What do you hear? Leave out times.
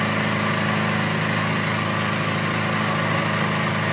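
Small engine of a balloon inflator fan running steadily at a constant pitch, blowing cold air into the hot-air balloon envelope.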